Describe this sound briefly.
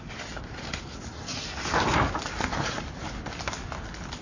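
A picture-book page being turned.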